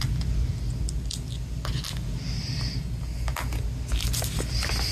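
Small plastic fruit charms tapped and clicked onto the lids of plastic slime tubs: scattered sharp light clicks, with a few short soft rustles of paper, over a low steady background hum.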